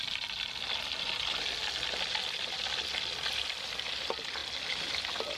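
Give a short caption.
Whole fish deep-frying in hot oil in a wok: a loud, steady sizzle that starts as the fish goes into the oil, with scattered small pops.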